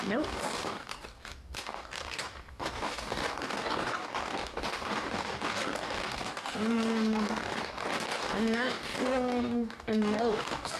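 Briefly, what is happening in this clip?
Packaging being unwrapped by hand: dense, irregular crinkling and rustling that goes on almost without a break.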